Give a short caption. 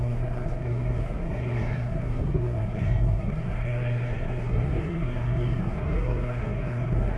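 Steady low hum under background noise, with no one speaking.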